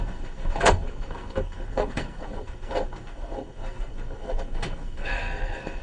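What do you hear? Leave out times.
Irregular light clicks and knocks of a hand working at a washing-machine outlet box, reaching in to turn on the hot water valve.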